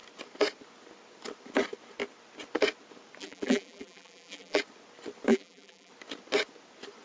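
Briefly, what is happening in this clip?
Hand-embroidery needle punching through fabric stretched in a hoop.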